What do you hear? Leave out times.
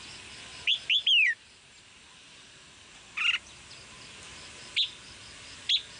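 Red-whiskered bulbul giving short, sharp chirping calls.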